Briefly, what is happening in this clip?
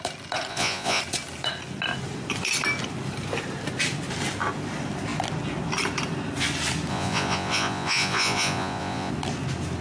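Stone pestle pounding sliced lemongrass in a granite mortar.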